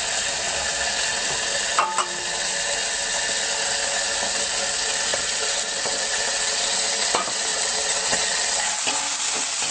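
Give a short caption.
Oil sizzling steadily in a lidded steel wok over a gas flame, frying chopped chilies and other sambal ingredients.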